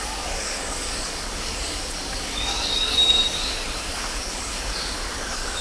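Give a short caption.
Steady outdoor background hiss with scattered short, high bird chirps and whistles.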